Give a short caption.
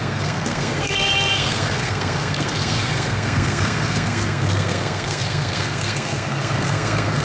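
Hands scrubbing shampoo lather through wet hair at a salon washbasin, with water trickling and a steady low hum underneath.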